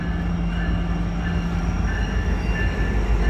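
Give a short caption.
Two diesel freight locomotives, led by Norfolk Southern's EMD SD70ACe 1069, passing close at the head of a loaded coal train.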